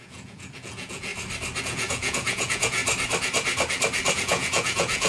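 Magic Saw hand saw cutting through a thick steel chain link held in a vise: quick back-and-forth strokes of the blade on the metal, several a second, building up over the first couple of seconds and then going steadily.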